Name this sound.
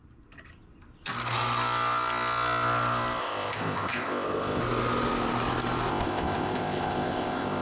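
heat pump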